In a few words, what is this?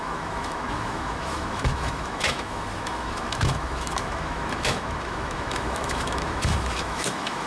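wood lathe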